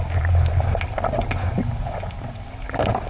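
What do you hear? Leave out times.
Muffled underwater sound heard through a camera housing: a steady low rumble of moving water with gurgling and scattered sharp clicks and knocks.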